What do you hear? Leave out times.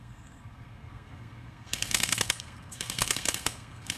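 CYMA CM041 electric airsoft MP5 firing at a paper target, with the BBs smacking into it: about two dozen single semi-auto shots at an uneven pace, a pause.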